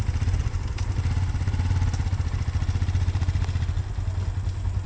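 An engine running steadily: a low, even rumble with a fine regular pulse.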